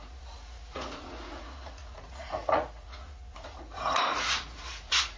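Metal saw vise on its wooden mounting block being handled and set in place on the workbench: a few short knocks and clanks, mostly in the second half.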